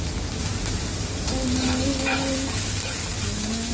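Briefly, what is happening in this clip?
Sliced onions sizzling in hot cooking oil in a non-stick wok as they are sautéed, stirred with a wooden spatula and chopsticks, with occasional light taps of the utensils on the pan.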